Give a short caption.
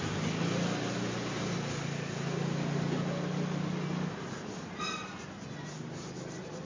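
A paintbrush rubs polish stain (politur) in soft strokes onto a teak-veneer plywood cabinet door.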